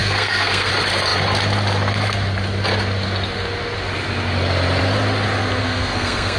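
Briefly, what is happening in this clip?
Tigercat 635D grapple skidder's diesel engine running as the machine drives, its pitch shifting up and down with engine speed.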